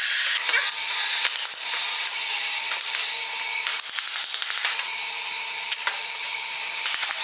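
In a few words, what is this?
mallet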